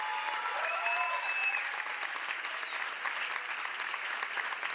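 Theatre audience applauding steadily at the curtain call, with a few voices calling out over the clapping in the first couple of seconds.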